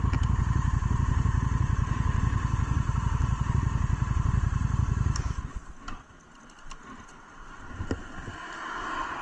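Honda Shadow ACE 750's V-twin engine running steadily while the bike stands still, then cutting off abruptly about five and a half seconds in, followed by a few faint clicks.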